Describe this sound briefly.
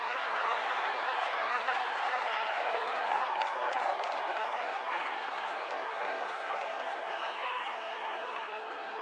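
Crowd noise.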